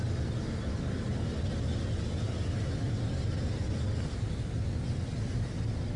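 Ocean surf breaking and washing over a rock jetty: a steady low rumble with a fainter hiss of spray.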